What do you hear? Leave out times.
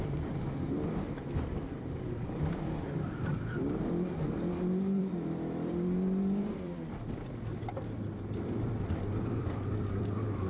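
1991 VW Jetta 16V's 16-valve four-cylinder engine, heard from inside the cabin during a hard autocross run. It revs up and drops back again and again.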